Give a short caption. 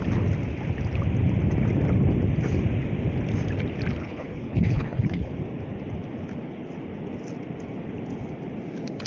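Wind buffeting the microphone in an uneven rumble, over small splashes and drips of water as a fish is worked free of a wet gill net in shallow water.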